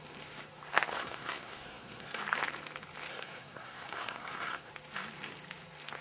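Irregular crunching and rustling in dry grass and leaves, beginning with a sharp crack about a second in, then scattered uneven crunches, like footsteps or movement through dry vegetation.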